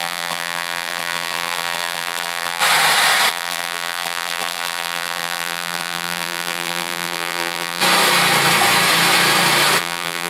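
Steady running noise of a small electric machine: an even, loud hiss with a low hum beneath it.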